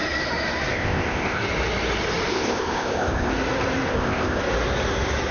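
Go-karts running laps on an indoor track: a steady, continuous mechanical rumble with a faint thin whine, with no let-up.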